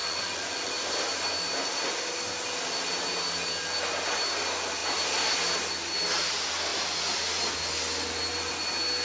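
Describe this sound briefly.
Upright vacuum cleaner running steadily as it is pushed over a hard floor, its motor giving a steady whine over the rush of air.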